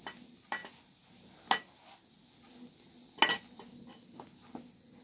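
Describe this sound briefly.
Irregular sharp clinks and knocks of a utensil against a glass bowl and dishes while dough is filled and shaped. There are about a dozen.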